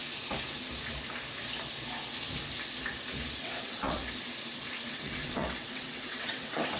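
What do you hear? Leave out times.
Battered tempura deep-frying in a saucepan of hot oil: a steady sizzle, with a few sharp clicks of a utensil against the pan.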